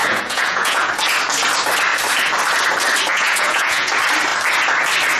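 Spectators clapping and applauding close by, a loud, steady run of many separate claps that starts just after the beginning.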